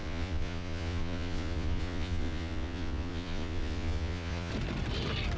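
Steady road noise inside a moving car's cabin: a low rumble with tyre hiss.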